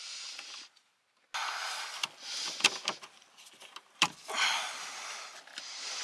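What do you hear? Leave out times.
Hands working at plastic trim and a wiring harness inside a car: rustling and scraping, with several sharp clicks.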